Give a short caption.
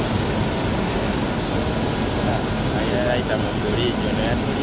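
Steady jet-turbine noise with a thin high whine running through it, unbroken throughout.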